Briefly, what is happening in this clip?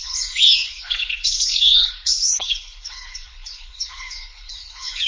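Several songbirds singing over one another in a busy chorus.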